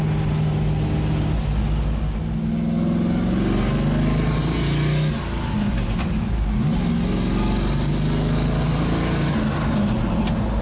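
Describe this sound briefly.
A 1968 Chevelle's 396 big-block V8 revving and pulling through the gears of its four-speed manual, the engine pitch rising and dropping again at each shift.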